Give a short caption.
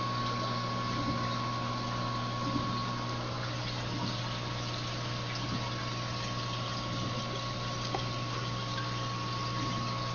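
Aquarium pump running with a steady low hum and the wash of moving water.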